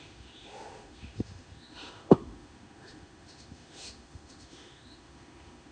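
A 25-pound kettlebell is set down on concrete: a lighter knock, then a louder, briefly ringing clunk about a second later. Birds chirp faintly afterwards.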